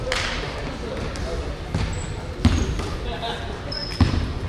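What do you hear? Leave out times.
Basketball game in an echoing gym: a ball dribbling on the court, sneakers squeaking and players calling out.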